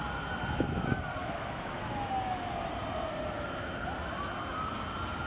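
Emergency vehicle siren wailing, its pitch slowly falling and rising, over a steady low rumble. Two brief low thumps about half a second in.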